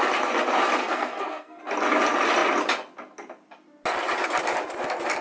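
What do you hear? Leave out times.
Three short spells of power-tool noise.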